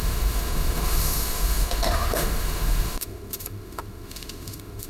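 Steady low hum at the repair bench, with a few light clicks of metal tweezers working the iPhone logic board about two seconds in. The hum cuts off abruptly just after three seconds, leaving only a faint room hum.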